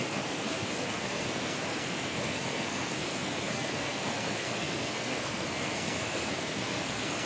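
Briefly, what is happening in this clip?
Mountain stream cascading over rocks: a steady, unbroken rush of white water.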